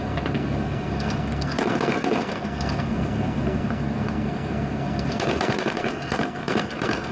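Small-arms gunfire, sharp cracks fired irregularly: a short cluster of about four shots some two seconds in, then a longer, denser run of shots from about five and a half seconds on. Under the shots runs the steady low hum of boat engines.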